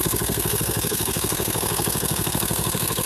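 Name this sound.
mini bike engine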